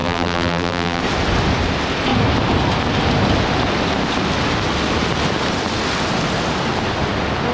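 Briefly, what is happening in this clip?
Heavy rain falling steadily and splashing on wet paving, with a stream of rainwater gushing into an overflowing plastic drum.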